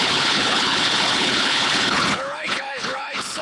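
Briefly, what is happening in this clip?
Motorcycle engines idling and pulling away.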